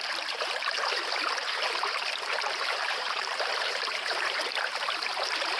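Steady rushing noise like a running stream, with faint small ticks scattered through it.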